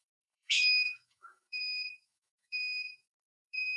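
Workout interval timer beeping a countdown: four short, high beeps about a second apart, the first the loudest, counting down to the start of the next interval.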